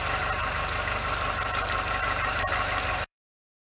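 Steady low hum of an idling engine with an even pulse, cutting off abruptly a little over three seconds in.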